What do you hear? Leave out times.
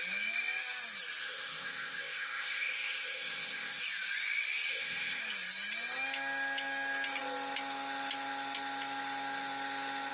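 Electric jointer-planer of a combination woodworking machine cutting a log fed across its bed.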